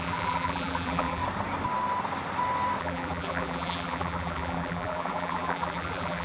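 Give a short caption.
Heavy diesel engines of a Caterpillar 385C excavator and 769D dump trucks running steadily.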